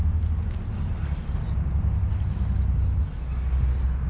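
Low, uneven rumble of wind buffeting the camera microphone.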